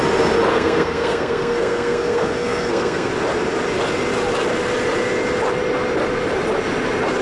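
Steady running noise of high-speed trains at speed, heard from aboard a moving train: an even rush of wheels and air with a steady hum underneath, dropping a little in loudness about half a second in.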